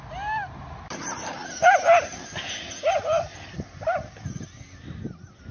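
A dog barking about five times, mostly in quick pairs, from about one and a half seconds in, over a low steady rumble; a short whine comes just before.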